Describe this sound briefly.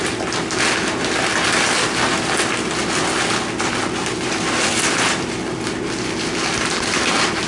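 Plastic zip-top bag being squeezed and crumpled by hand, crushing Ritz crackers inside into crumbs: a dense, irregular crinkling and crackling. A faint steady hum runs underneath.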